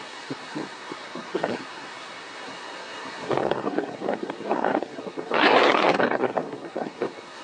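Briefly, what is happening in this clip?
Wind buffeting the camcorder microphone in irregular gusts.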